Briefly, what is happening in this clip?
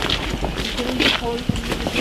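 Footsteps of a group walking on a stony dirt path, many short scuffs and crunches, with indistinct voices under them.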